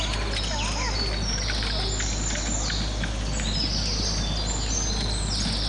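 Open-air field ambience: a steady low rumble with birds chirping and scattered faint clicks.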